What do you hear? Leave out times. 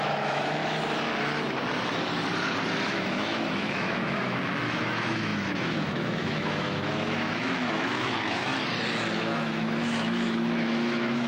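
Several stock car engines running at once, their pitch rising and falling as the cars rev and back off, in one continuous din.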